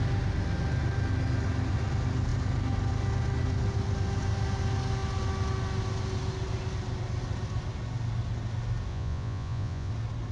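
Several diesel-electric freight locomotives running as they pass in a line: a steady low engine drone with a few faint steady tones above it, easing off slightly near the end as the last locomotive goes by.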